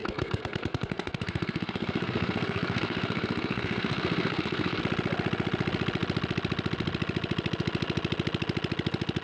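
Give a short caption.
Small Chinese single-cylinder diesel engine driving an irrigation water pump, starting up.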